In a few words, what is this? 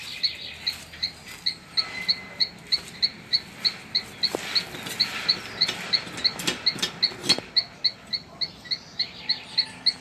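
insect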